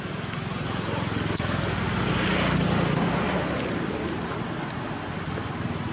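A motor vehicle passing by, its noise rising to a peak about two and a half seconds in and then fading, over steady outdoor background noise; a couple of sharp ticks.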